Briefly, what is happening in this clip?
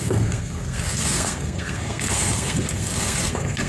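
Paint roller on a long pole being worked over a rough cement wall.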